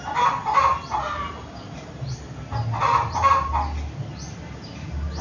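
Chickens clucking in three short bouts, near the start, around two and a half seconds in, and at the end.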